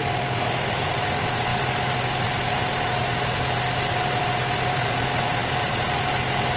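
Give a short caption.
A ferry's engine running steadily, a low hum with a steady higher whine over it, along with the even rush of water along the hull.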